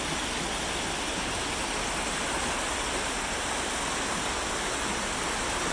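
A shallow stream rushing steadily over rocks and riffles, a constant even wash of water.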